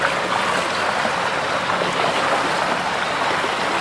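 Water rushing and splashing along the hull of a moving river cruise boat, a steady spattering wash.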